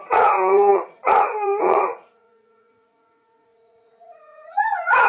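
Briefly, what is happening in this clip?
Golden retriever howling in three long bouts, each opening with a wavering, rising howl that breaks into a run of short howled notes. It is answering a tornado siren, which sounds as a faint steady tone underneath.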